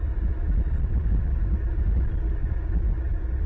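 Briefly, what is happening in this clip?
Wind buffeting the outdoor nest-cam microphone: a loud, fluctuating low rumble.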